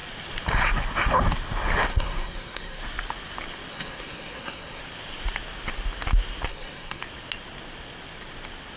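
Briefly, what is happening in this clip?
Sea surf washing against shoreline rocks, with wind rumbling on the microphone and scattered clicks from a spinning reel and rod being handled.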